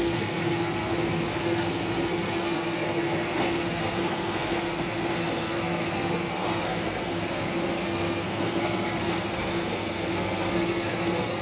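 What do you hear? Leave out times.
Bar-soap making machinery running steadily: a motor hum and mechanical noise.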